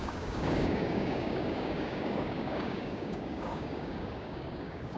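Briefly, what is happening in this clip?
Waves washing against a rock jetty, with wind on the microphone.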